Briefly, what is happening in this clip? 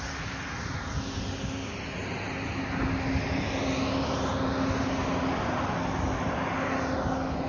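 Highway traffic passing, with a heavy truck going by.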